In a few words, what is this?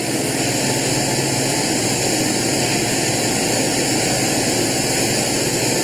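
factory ambience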